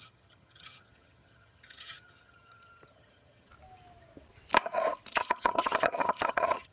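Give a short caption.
Garlic being peeled by hand against a boti blade, with soft intermittent scrapes and crackles of papery skin.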